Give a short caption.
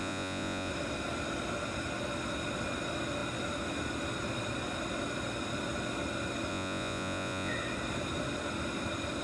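Steady hum and whir of running laboratory equipment, a constant noise with several steady whining tones that does not change.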